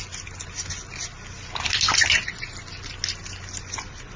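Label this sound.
water splashing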